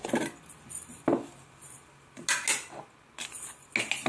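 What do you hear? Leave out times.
Glass jars clinking and knocking on a kitchen counter while white laundry powder is poured from one jar into another. There is a series of irregular sharp clinks.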